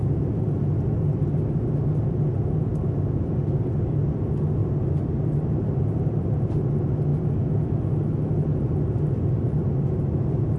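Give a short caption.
Steady cabin noise of a Boeing 787-9 at cruise altitude: an unbroken rush of airflow and engine sound, heaviest in the low range, holding at a constant level.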